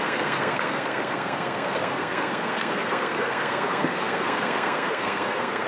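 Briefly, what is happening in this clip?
River current running steadily: an even, unbroken rush of flowing water.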